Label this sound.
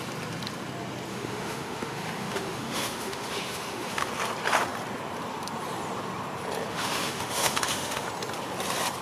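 leaves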